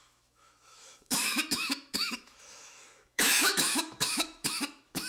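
A man coughing hard in two fits, one about a second in and a longer one from about halfway through.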